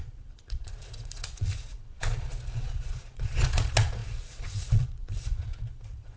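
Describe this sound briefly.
A knife blade sawing and slitting through packing tape and a plastic-wrapped shipping package, in irregular scratchy strokes with crinkling of the plastic, over a steady low hum.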